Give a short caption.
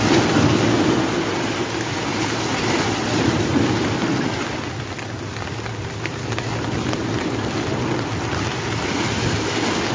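Sea waves washing and breaking against the rocks of a breakwater, mixed with wind on the microphone.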